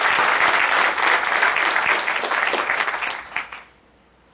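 Audience applauding, many hands clapping at once, dying away about three and a half seconds in.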